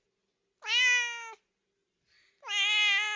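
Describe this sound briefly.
A domestic cat meowing over and over.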